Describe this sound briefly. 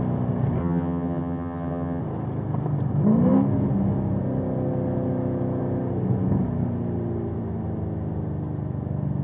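Supercharged 6.2-litre V8 of a Chevrolet Camaro ZL1 1LE on track. It pulls up through the revs in third gear.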